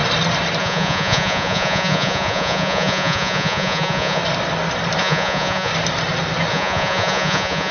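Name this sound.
tractor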